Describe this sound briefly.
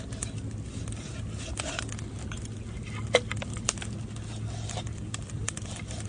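A knife and hands cutting and pulling at a whole raw chicken on a wooden cutting board: small wet squishing, tearing and crunching clicks scattered throughout.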